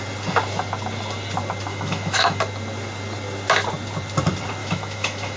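Scattered light clicks and taps of gloved hands handling small tools and materials on a wooden worktable, with two sharper clicks about two and three and a half seconds in, over a steady low hum.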